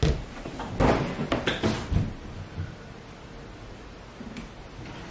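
A few short knocks and thumps of things being handled on a kitchen counter, including a lemon being set down, the loudest about half a second in, then quiet room tone.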